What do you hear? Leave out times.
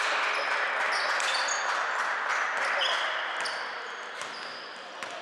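Basketball game sounds.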